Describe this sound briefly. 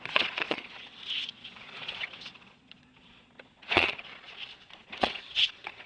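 Hot Wheels blister-pack cards, with their plastic bubbles and card backs, crinkling and clacking against each other in irregular bursts as they are flipped through by hand in a cardboard box.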